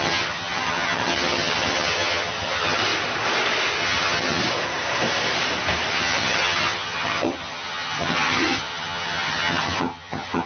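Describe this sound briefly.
Henry cylinder vacuum cleaner running, a steady loud whoosh of suction.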